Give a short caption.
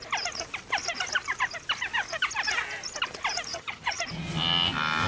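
African wild dogs twittering.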